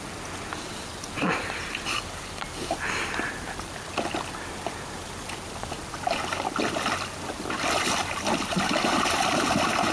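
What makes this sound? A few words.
dog splashing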